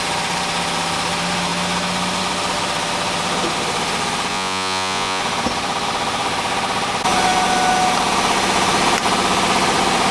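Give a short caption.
Steady mechanical hum of a running machine, made of several held tones.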